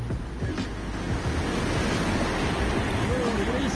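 Surf breaking and washing up a sandy beach: a steady rushing that swells slightly through the middle.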